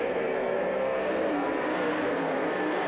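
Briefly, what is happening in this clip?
Engines of a pack of dirt-track race cars running at speed around the oval, several pitches overlapping and wavering, some falling away as the cars pass.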